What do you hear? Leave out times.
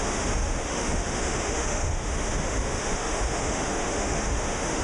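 Ocean surf: waves breaking and washing in, with no distinct events. Wind is buffeting the microphone.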